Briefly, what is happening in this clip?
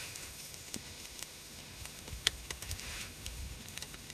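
Meat sizzling over an open wood fire, with the fire crackling in sharp pops.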